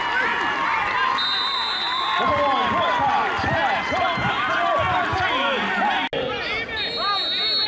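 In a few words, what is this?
crowd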